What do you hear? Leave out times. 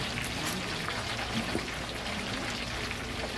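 Batter-coated twigim deep-frying in a pan of hot oil, sizzling and crackling steadily.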